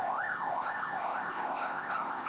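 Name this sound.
siren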